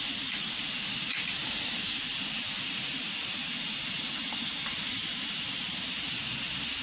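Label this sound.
wire connectors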